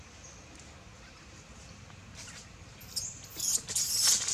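Newborn long-tailed macaque giving shrill, high-pitched squealing cries while being handled. A few short squeals begin about halfway in, then turn into a louder run of screams near the end.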